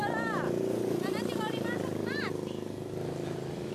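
A motor vehicle passing on the street: its engine grows louder to a peak about a second in, its pitch drops as it goes by, and it fades away. Faint voices are heard over it.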